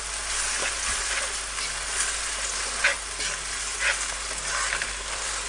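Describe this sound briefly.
Sliced onions sizzling in hot oil in a nonstick pan as a wooden spoon stirs them, with a few brief scrapes and taps of the spoon against the pan.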